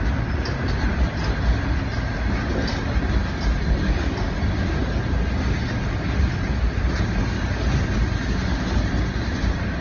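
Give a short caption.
Loaded freight flatcars rolling past close by: a steady rumble of steel wheels on rail with some clicking over the rail joints and a faint thin steady tone above it.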